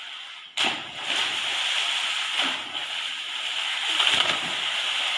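Swimmers plunging into a concrete water tank and splashing: a sudden splash about half a second in, then steady splashing and churning of the water, loudest near the end.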